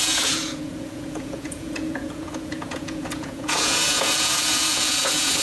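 Cordless electric screwdriver running in two spells as it backs out the Phillips screws holding a Roomba's cleaning head module. The first run stops just under half a second in, and the second starts about three and a half seconds in and continues.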